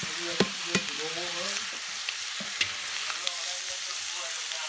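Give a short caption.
Eel pieces stir-frying in hot oil in a wok, sizzling steadily, with the spatula clicking and scraping against the pan every so often.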